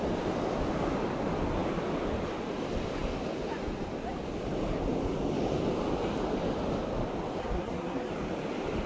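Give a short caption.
Ocean waves breaking and washing on a sandy shore in strong wind.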